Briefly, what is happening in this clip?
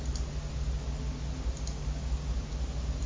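A few faint clicks from a computer mouse and keyboard as an entry is typed into a spreadsheet, over a low steady hum, near silence.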